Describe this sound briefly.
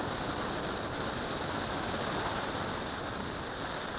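Air rushing over an onboard camera on a model glider in flight: a steady wind roar with thin high whistles that slide up and down in pitch.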